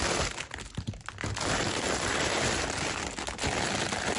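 Clear plastic packaging bag crinkling and rustling in bursts as it is cut open and pulled off a plush toy.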